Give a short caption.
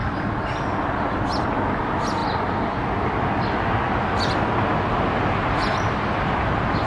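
Steady traffic noise.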